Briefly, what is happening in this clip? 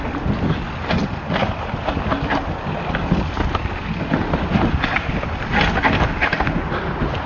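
Mountain bike rolling over a rough, rocky dirt trail: a steady rumble of tyres on the ground, with irregular clicks and knocks from stones and the bike rattling.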